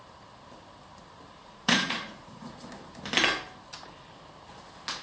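Smooth calf leather tote being set down on a stone tabletop and opened: a sharp knock about one and a half seconds in, a louder scuffing handling noise a second and a half later, then two light clicks.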